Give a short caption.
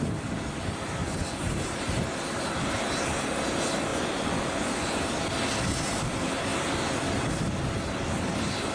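Steady jet aircraft noise across the airport apron: a broad, continuous rush with a faint high whine running through it.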